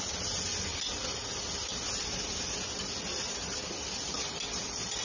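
Mutton sizzling as it fries in a pressure cooker with a spoonful of water added. A metal spoon stirs it, scraping and clicking against the pot now and then.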